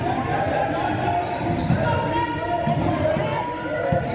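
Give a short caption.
A basketball being dribbled on a hardwood gym floor, with voices calling out throughout, echoing in a large gymnasium.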